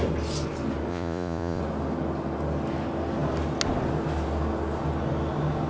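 Modernized Northern traction elevator car travelling between floors, heard from inside the car: a steady low hum with a steady higher drone. A single sharp click about four seconds in.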